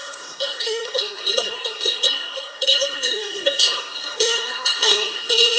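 Cowbells on a small herd of walking cows, clanking irregularly. Strokes of several bells at different pitches ring out and overlap.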